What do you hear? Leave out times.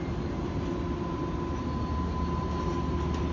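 MBTA Green Line light-rail trolleys: one pulls away from the stop and its running noise fades.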